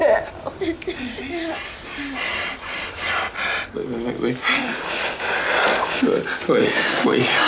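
Human voices without clear words: a brief laugh right at the start, then quieter scattered voice sounds, a low drawn-out vocal sound about three and a half seconds in, and louder voice sounds near the end.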